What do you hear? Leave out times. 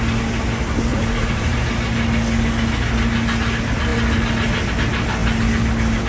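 Steady low mechanical rumble with a constant faint hum.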